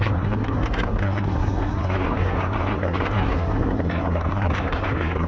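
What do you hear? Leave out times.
Wind rushing over the microphone of a moving motorcycle, with the engine running steadily underneath at cruising speed.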